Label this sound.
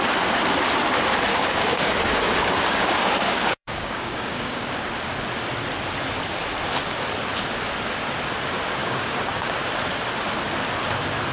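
stream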